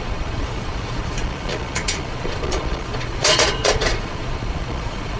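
Pliers clicking and clinking against metal while tightening nuts on a ceiling fan's motor housing: a few light clicks, then one sharp clink about three and a half seconds in, over a steady low hum.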